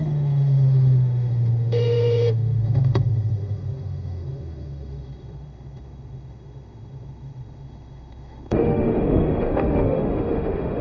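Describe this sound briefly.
Road traffic recorded from a vehicle-mounted camera.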